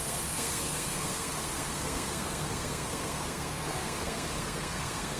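Steady rushing hiss over a low, even hum from railway equipment standing at the platform, with no change over the whole stretch.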